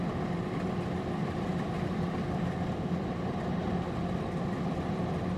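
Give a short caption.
Kubota DC105X combine harvester running steadily while harvesting rice: a diesel engine with a constant deep hum under the threshing machinery.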